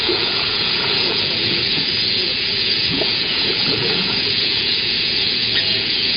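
Steady outdoor ambient hiss, with a few faint soft knocks and one brief chirp near the end.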